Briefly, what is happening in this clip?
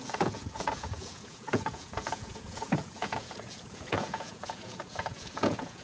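Wet fishing net being hauled hand over hand over the side of an outrigger boat: irregular sharp slaps and knocks as the mesh hits the hull, with water splashing and dripping off it.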